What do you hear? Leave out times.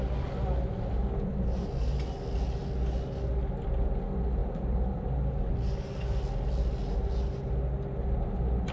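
A sportfishing boat's engines running steadily with a low, even hum, with water churning along the hull and in the wake.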